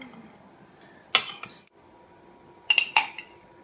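Metal spoon and fork clinking against a ceramic plate as food is served onto it. There is one clink with a brief scrape about a second in, then a quick run of about three clinks near the end.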